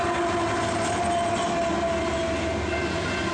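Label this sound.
train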